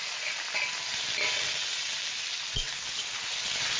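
Sliced onions sizzling steadily as they fry in hot mustard oil in a metal kadhai, with a metal spatula scraping and clinking against the pan. One sharp knock, the loudest sound, comes near three seconds in.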